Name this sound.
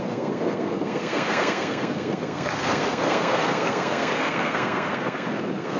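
sea waves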